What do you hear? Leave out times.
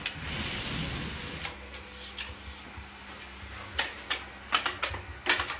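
Paint roller on an extension pole rolling wet undercoat across a plasterboard ceiling, a rasping noise that swells and fades with each stroke.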